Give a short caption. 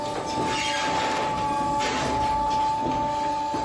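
A hydraulic arm with a tine attachment tearing apart compressed alfalfa bales: a steady machine whine under repeated rustling and scraping of hay.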